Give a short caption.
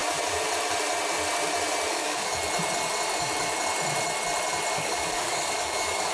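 KitchenAid stand mixer running, its whisk whipping eggs and coconut sugar in the steel bowl.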